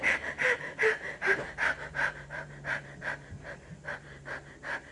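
A person panting hard and fast, about three breaths a second, with a few short whimpering sounds in the first second and a half.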